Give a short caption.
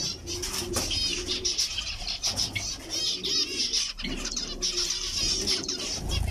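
A flock of zebra finches calling constantly while feeding, with many overlapping short, high chirps and beeps. A lower, repeated call runs underneath.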